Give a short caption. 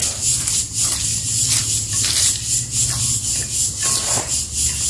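Intermittent rubbing and scraping sounds over a steady, evenly pulsing high-pitched insect drone.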